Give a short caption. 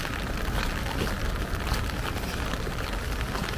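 Light rain pattering steadily, with scattered small drop ticks.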